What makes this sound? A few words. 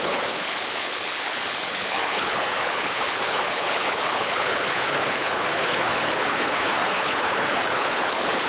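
fireworks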